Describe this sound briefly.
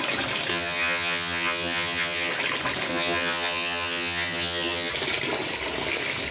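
Coconut milk pouring in a steady stream from a washing machine's drain pipe and splashing into a bucket already half full of it. The milk is being drained from grated coconut pressed in the machine.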